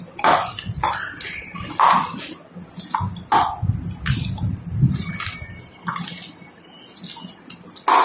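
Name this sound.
food mixing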